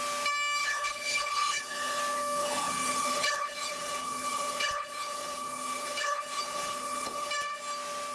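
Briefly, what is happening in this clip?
Datron high-speed CNC mill cutting an aluminium block with a small end mill: a steady high whine with a hiss of cutting noise over it, broken by frequent short rasps as the tool bites in and changes direction.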